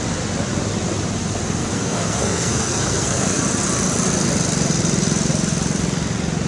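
Steady outdoor background noise: a low rumble of distant road traffic under a high hiss that swells in the middle and eases again.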